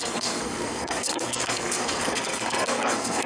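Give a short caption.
Dogs moving about, with scattered light clicks.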